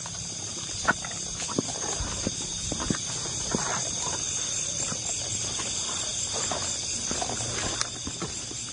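Steady chorus of night insects, crickets trilling high and constant, with scattered short rustles and taps of movement through vegetation.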